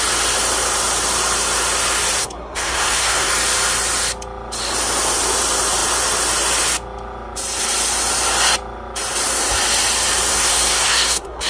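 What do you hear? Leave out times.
Gravity-feed airbrush spraying a thinned antique-white base coat onto a wooden lure.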